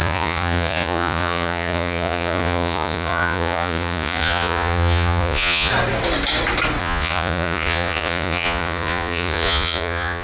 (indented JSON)
{
  "title": "Ln., Sec., Xinyi Rd., Zhongzheng Dist., Taipei City - Traditional markets",
  "date": "2012-11-03 07:54:00",
  "latitude": "25.03",
  "longitude": "121.53",
  "altitude": "16",
  "timezone": "Asia/Taipei"
}